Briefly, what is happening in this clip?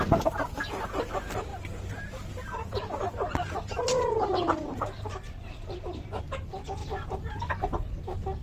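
Chickens clucking.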